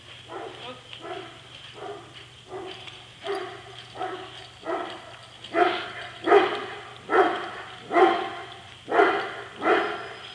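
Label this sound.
dog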